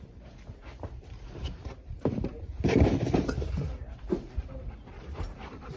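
A dog making soft sounds as it moves about, amid footsteps and handling noise, with the loudest burst about three seconds in.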